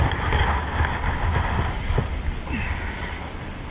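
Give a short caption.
Skis turning on packed snow.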